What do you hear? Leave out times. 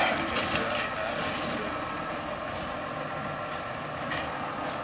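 Automated side-loader garbage truck at work: the hydraulic arm lifting and emptying a cart, with sharp knocks and bangs as the cart is shaken and set down.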